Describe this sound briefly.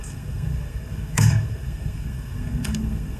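Computer keyboard typing.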